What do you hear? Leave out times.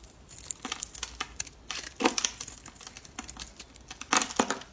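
Snap-off utility-knife blade cutting and shaving a hard bar of soap.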